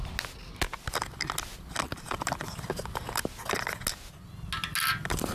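Handling noise on a chest-mounted action camera: irregular clicks and knocks as it is touched and adjusted, with a brief rubbing rustle about four and a half seconds in, over a low rumble.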